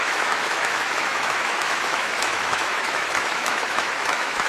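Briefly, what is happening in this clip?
Large audience applauding steadily, a dense, even clapping that does not fade.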